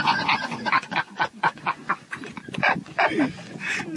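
People laughing in a string of short bursts.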